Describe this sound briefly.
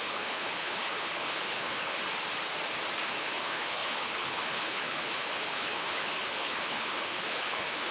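Heavy rain pouring down in a loud, steady rush, driven by gusty wind.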